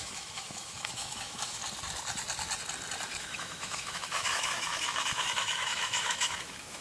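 Hoofbeats of a horse trotting and cantering loose on a sand paddock: irregular soft thuds over a steady outdoor noise. The sound cuts out abruptly for a moment near the end.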